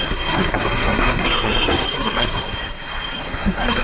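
Specialized Turbo Levo e-mountain bike riding a dirt downhill trail: tyres rolling over dirt and rocks and the bike rattling over bumps, with steady wind noise on the microphone. A thin high whine comes in twice, near the start and around the middle.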